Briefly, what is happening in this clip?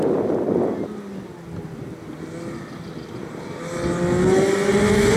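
A small racing hatchback's engine revving hard and easing off again and again as it is driven through a coned slalom, its pitch climbing and dropping with each burst of throttle and gear change.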